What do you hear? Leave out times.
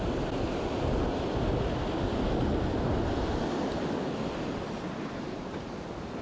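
Surf washing on the shore with wind buffeting the microphone: a steady rushing noise.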